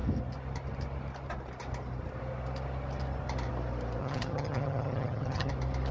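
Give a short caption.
Truck engine running as it crawls over a rough, rocky dirt road.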